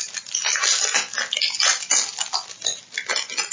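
Small plastic zip-top bags of diamond painting drills being handled: crinkling plastic and many irregular small clicks of the loose drills knocking together inside.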